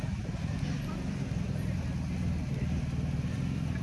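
A motor vehicle's engine idling: a steady low rumble that keeps an even pulse and does not change.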